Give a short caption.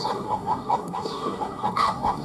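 Birds calling in rapid runs of short, repeated notes.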